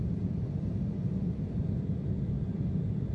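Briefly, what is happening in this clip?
Steady, loud cabin rumble of an Embraer 170 airliner climbing out after takeoff: its GE CF34 turbofans at climb power and the rush of air past the fuselage, deep and even, with a faint steady whine above it.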